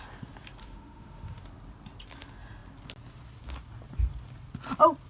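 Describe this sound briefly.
Gloved hands scratching and scraping in dry straw and loose dirt.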